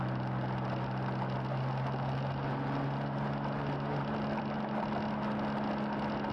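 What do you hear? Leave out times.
A 1992 Chevrolet S-10 pickup's 2.8-litre V6 engine pulling steadily at road speed, heard from inside the cab along with road noise. Its note rises and falls a little with the throttle.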